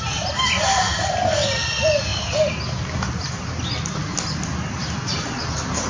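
Birds chirping: about five short notes, each rising and falling in pitch, in the first three seconds, over a steady low background noise.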